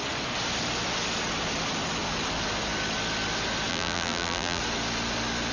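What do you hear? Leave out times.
MZ motorcycle engine running at road speed under heavy wind rush on the bike-mounted microphone.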